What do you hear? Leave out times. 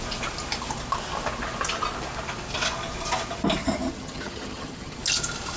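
Small clicks and taps of a cream carton and a glass measuring cup being handled over a saucepan.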